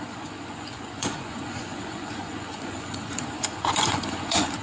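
Small sharp clicks of tweezers tapping and prodding inside an opened wristwatch: one click about a second in, then several louder ones near the end, over a faint steady hum.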